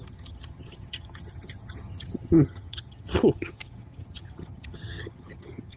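Chewing a bite of a ripening service tree fruit (Sorbus domestica), already soft: small, quiet wet clicks throughout, with two short falling "mm" hums in the middle.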